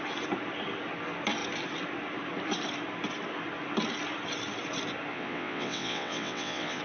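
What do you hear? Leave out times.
A ladle stirring thick semiya payasam in a stainless steel pan, with a few sharp clinks of the ladle against the pan.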